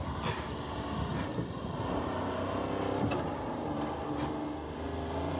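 Small engine of a Japanese kei mini truck running under load as the truck drives up a dirt trail, its pitch rising gradually. A few brief knocks are heard.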